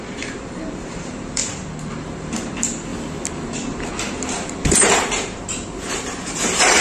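Hands handling pens and stationery: a few faint clicks, then two brief scraping rustles about four and a half and six and a half seconds in, the first with a soft thud.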